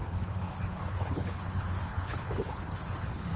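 Steady high-pitched insect chorus trilling without a break, over a low steady rumble.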